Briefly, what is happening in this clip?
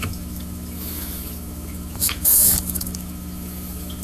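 Handling noise of a handheld camera being moved along a lit aquarium: scattered clicks, knocks and rustles.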